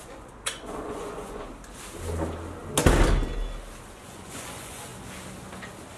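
A sharp click about half a second in, then a heavy thud with a low rumble about two and a half seconds in as the apartment's front door is shut.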